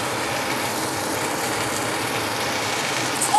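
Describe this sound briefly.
Chicken steaks frying in oil in a non-stick pan on an induction cooktop, a steady sizzle.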